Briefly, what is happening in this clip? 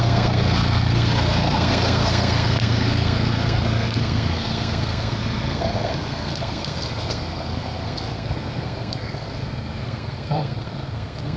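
A motor vehicle passing on a nearby road.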